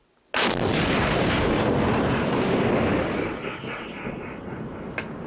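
A 130 mm towed field gun (Soviet M-46 type) firing a single round: a sudden loud blast about half a second in, followed by a long rumble that slowly fades over the next few seconds. A brief sharp click comes near the end.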